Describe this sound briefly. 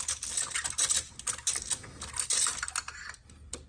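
Hand ratchet clicking in a fast, continuous run of short strokes as a spark plug is backed out of the engine head.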